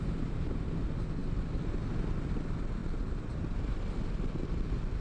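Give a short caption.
Triumph Street Twin 900's parallel-twin engine running at a steady highway cruise, heard under heavy wind rush on the microphone.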